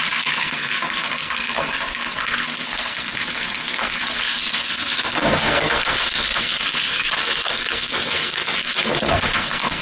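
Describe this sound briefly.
Steelhead trout fillets sizzling skin-side down in hot vegetable oil in a nonstick frying pan.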